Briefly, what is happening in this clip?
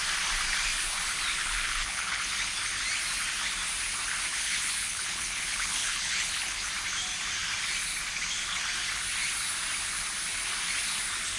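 River-side ambience of moving water with a few faint small-bird chirps.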